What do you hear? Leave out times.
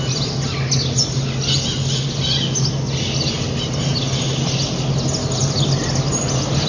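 Dawn chorus: many small birds chirping and calling at once, over a steady low hum.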